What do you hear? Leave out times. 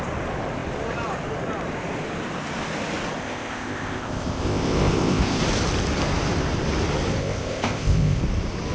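Ocean surf washing over coastal rocks, with wind buffeting the microphone.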